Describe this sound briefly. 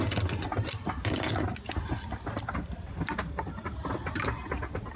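Small metal and plastic pen drive parts clinking and clattering as they are handled and dropped into a plastic basin.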